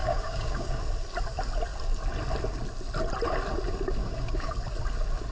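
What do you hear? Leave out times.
Water noise picked up by a submerged camera: a steady low rush with scattered crackles and gurgles.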